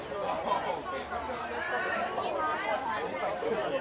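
Background chatter: several people talking at once, no single voice standing out.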